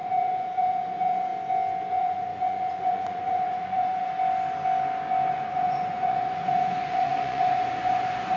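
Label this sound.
crossing bell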